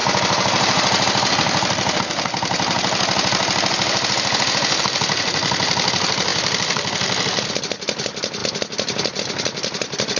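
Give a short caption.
Veteran motorcycle engines from around 1910 running, each a rapid, even firing beat.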